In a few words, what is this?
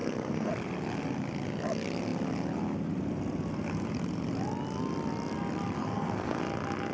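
motorcycle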